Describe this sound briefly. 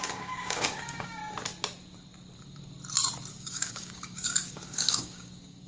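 Calbee Honey Butter potato chips bitten and chewed close to the microphone: sharp, crisp crunches in clusters.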